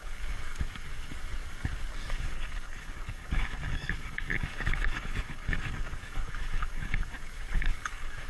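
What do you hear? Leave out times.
Framed Alaskan fat-tire mountain bike rolling over a dirt singletrack trail: a steady rumble from the tyres, with irregular rattles and knocks as it hits bumps, and wind on the microphone.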